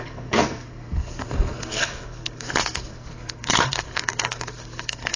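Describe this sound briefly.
Handling noise from gloved hands working with trading cards and their packaging on a table.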